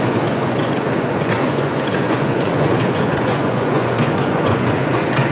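Cottonseed oil mill machinery running steadily: a chain conveyor drags cottonseed along a floor trench with a continuous metallic clatter and small irregular clicks.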